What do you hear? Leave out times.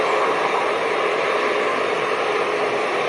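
An EMD WDP-4 diesel-electric locomotive and its passenger train running toward the listener, a steady mix of engine and rolling noise.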